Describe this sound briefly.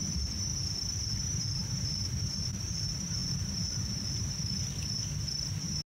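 Crickets trilling, faint and steady, over a low rumble.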